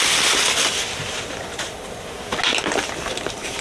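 White wrapping crinkling and rustling as it is pulled off a bag strap, busiest in the first second and then fading. A few sharp clicks follow about two and a half seconds in.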